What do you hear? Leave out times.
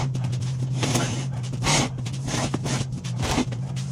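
A man straining and breathing hard, with short grunts and gasps, as he pushes a heavy table loaded with a big wood slab. A steady low hum runs underneath.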